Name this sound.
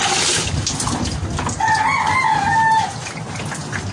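rooster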